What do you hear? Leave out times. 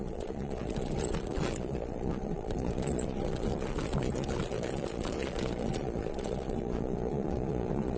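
Mountain bike descending a dirt trail, heard from a helmet- or bar-mounted camera.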